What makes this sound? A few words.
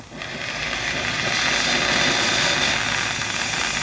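firework fountain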